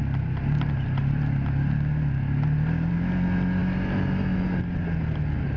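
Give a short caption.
Can-Am Commander 1000 side-by-side's V-twin engine running under way, heard from the driver's seat.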